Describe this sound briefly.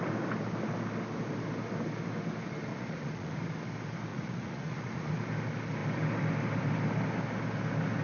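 Loaded logging truck's engine running as it pulls away.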